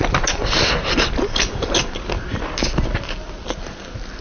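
A person chewing a mouthful of beef and rice eaten by hand, with wet smacking mouth sounds in an irregular run of clicks that thins out toward the end.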